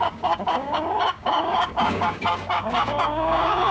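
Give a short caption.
Hens clucking and calling continuously in rising and falling notes, with many small clicks and scrapes from a bent wire being worked through the wire mesh toward a gate latch.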